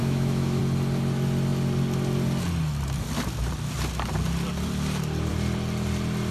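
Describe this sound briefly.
Small outboard motor running steadily at one constant pitch.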